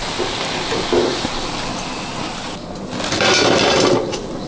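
Hot oil sizzling as batter-dipped bondas deep-fry in a pan. About three and a half seconds in, a short metallic clatter as the fried bondas are dropped from a slotted spoon into a perforated steel strainer.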